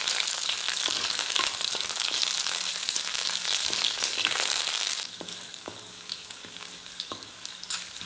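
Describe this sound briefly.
Garlic and green chillies sizzling loudly in hot oil in a cast-iron kadai.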